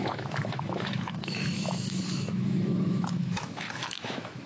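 Small wood fire crackling with many sharp pops under a steaming saucepan of water, over a steady low rumble that stops suddenly about three and a half seconds in; a brief hiss comes about two seconds in.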